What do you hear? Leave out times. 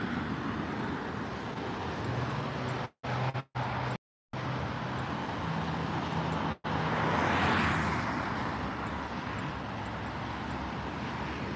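Road traffic going by.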